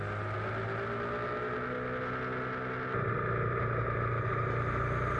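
Aprilia Tuono 1000R's V-twin engine running steadily under way, with wind noise, its pitch drifting gently as the bike takes the bends. About three seconds in, the sound jumps to a louder, deeper rumble.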